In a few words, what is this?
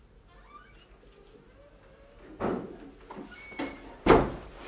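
handling noise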